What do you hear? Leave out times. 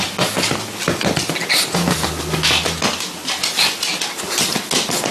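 Shih Tzu puppy playing and mouthing at a hand on a couch: a run of irregular small clicks and scuffling rustles.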